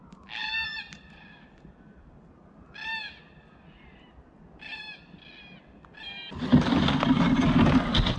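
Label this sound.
bird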